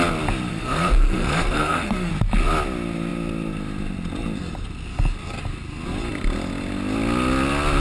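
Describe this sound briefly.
Motocross dirt bike engine revving up and dropping off again and again as the rider accelerates and backs off through the corners and jumps of the track. Sharp knocks and clatter come through now and then as the bike goes over the bumps.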